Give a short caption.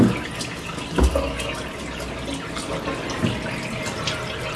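Treated wastewater pouring steadily from an opened PVC pipe outlet and splashing onto the paper bed of a deep bed paper filter.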